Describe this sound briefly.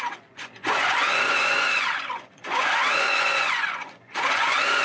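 Handi Quilter longarm quilting machine stitching automatically under Pro Stitcher computer control.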